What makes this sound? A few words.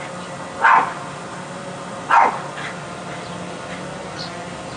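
dog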